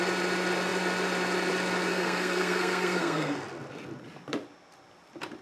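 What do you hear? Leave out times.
Electric motor of a blending or grinding machine switched on suddenly and running loud and steady.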